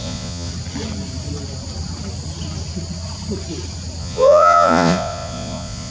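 Steady high buzzing of forest insects, with one short call about four and a half seconds in that rises and then falls in pitch and is the loudest sound.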